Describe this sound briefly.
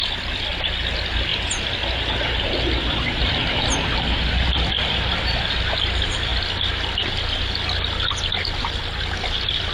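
Water trickling steadily into a small garden pond, over a low steady hum. Faint, brief high bird chirps come through now and then.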